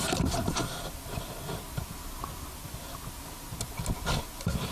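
Small screws and a screwdriver clicking and knocking against an aircraft gauge's housing as the screws are put back in. The clicks come in two short clusters, one near the start and one about four seconds in.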